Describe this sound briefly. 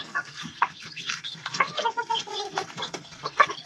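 White Polish chickens clucking continuously, many short calls overlapping one another.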